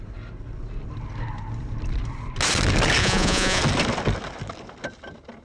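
Car crash heard from inside the dashcam car: steady road rumble, then a sudden loud crash about two and a half seconds in that lasts under two seconds and dies away, with a few knocks after it.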